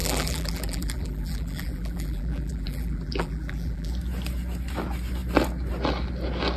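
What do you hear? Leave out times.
Cornstarch chunks crunching in irregular, sharp, crisp crunches over a steady low hum.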